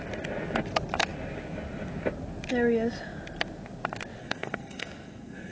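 Irregular clicks and knocks from handling, heard inside a car, with one short hummed vocal sound about two and a half seconds in.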